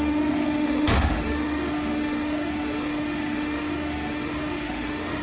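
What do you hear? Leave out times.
Hydraulic bone-pressing machine starting a press cycle from its foot pedal: the hydraulic pump comes on with a steady hum and whine under load.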